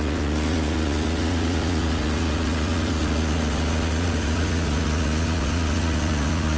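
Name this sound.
sawmill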